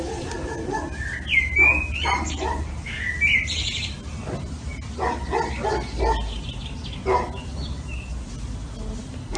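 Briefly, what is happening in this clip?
Hairless stray cat giving a series of short meows and chirrups as it rubs against a man's face, with birds chirping in the background.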